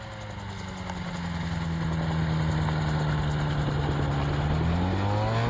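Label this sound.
gyroplane engine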